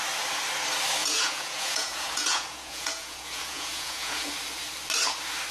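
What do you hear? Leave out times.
Food frying in a pan.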